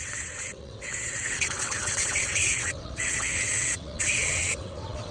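Aerosol can spraying white cream into a wafer cone in four hissing bursts, each starting and stopping sharply, with short gaps between them.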